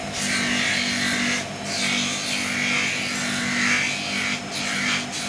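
Bench grinder running with a steady motor hum while a rubber inner tube is pressed against its spinning abrasive wheel, making a rasping scuff in several stretches with short breaks. The rubber around the puncture is being roughened to take a patch.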